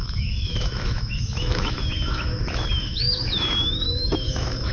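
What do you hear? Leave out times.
Outdoor morning ambience of birds and insects.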